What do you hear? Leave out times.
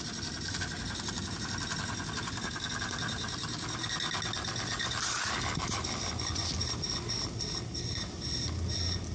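Miniature live-steam traction engine running, a fast even chatter of small exhaust beats over a steady steam hiss.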